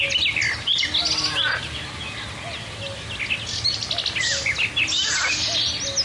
Soundscapes > Nature
sound was recorded in a very quiet place in the middle of a nature reserve